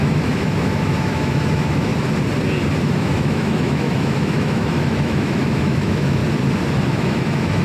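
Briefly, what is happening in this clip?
Steady drone of factory machinery running, with a low hum and an even rushing noise that holds at one level throughout.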